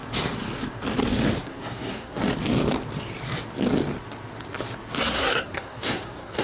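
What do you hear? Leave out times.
Irregular scraping and rubbing strokes of kitchen work on a wooden surface, coming in short uneven bursts with pauses between.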